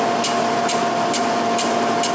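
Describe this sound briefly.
G&L horizontal boring mill spinning a boring head with a reversed single-point boring bar, back-facing the vertical edge of a cast-iron shaper way under power table feed.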